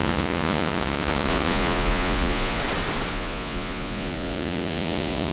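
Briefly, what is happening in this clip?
Ocean waves breaking and washing up a beach, a steady surf that swells and ebbs.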